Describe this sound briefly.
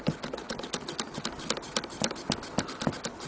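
Antique Willcox & Gibbs chain-stitch sewing machine running, stitching through cloth with a fast, even clicking from its needle mechanism.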